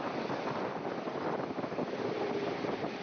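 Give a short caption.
Steady rushing of strong wind blowing across the microphone.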